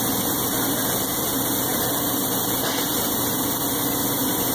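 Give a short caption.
A steady mechanical drone with a hum, unchanging throughout.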